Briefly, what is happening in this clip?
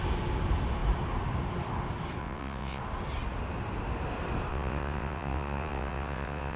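V/Line diesel railcar train passing close by.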